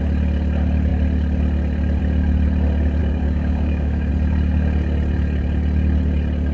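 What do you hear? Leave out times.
2015 Audi S3's turbocharged 2.0-litre four-cylinder idling steadily through a catted downpipe, a deleted resonator and the stock muffler, gradually getting a little quieter.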